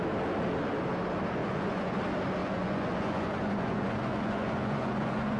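Red LiAZ-677 city bus with a petrol V8 engine approaching and passing close by. Its engine makes a steady low tone that rises slightly in pitch, amid a loud wash of traffic and street noise.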